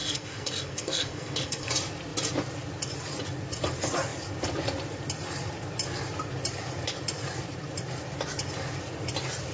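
Long-handled metal spatula scraping and clinking against a metal kadai while stirring a thick chicken masala being sautéed dry (kosha). Faint, irregular scrapes and taps, many in quick succession.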